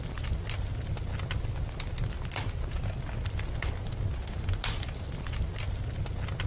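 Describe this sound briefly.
Crackling fireplace fire.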